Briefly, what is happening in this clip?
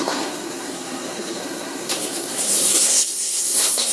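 Stir-frying in a wok over a gas burner: a metal ladle clanging and scraping against the wok again and again.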